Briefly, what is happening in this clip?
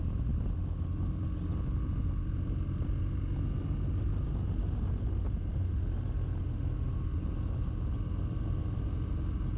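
BMW 1200 cc boxer twin motorcycle engine running under way, heard from on the bike.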